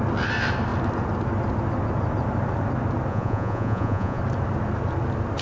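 Diesel locomotives of an approaching Union Pacific freight train running with a steady low rumble. A bird calls twice, about half a second in and again near the end.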